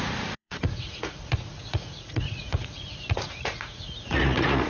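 A basketball bouncing on pavement, two or three bounces a second, then a louder, ringing hit a little past four seconds in as a shot strikes the hoop. Faint bird chirps sound behind it.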